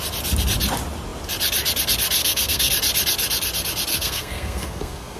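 A marker scribbling on a coloring-book page in fast, even back-and-forth strokes, at about eight a second. It pauses about a second in, resumes, and stops about four and a half seconds in. A low rumble sounds about half a second in.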